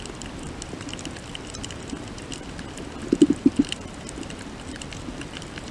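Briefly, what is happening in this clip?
Underwater reef ambience.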